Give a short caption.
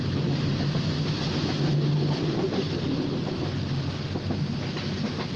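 Passenger train running fast, heard from inside a carriage at an open window: the steady rumble and running noise of the wheels on the track.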